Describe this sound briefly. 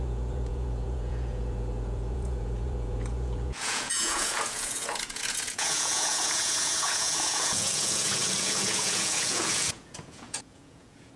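Steady low hum with light handling clicks and a brief plastic crinkle of food packaging.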